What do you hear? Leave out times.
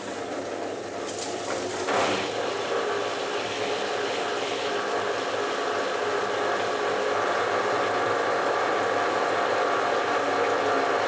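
Front-loading washing machine's drain pump running, pumping water out during the final spin stage.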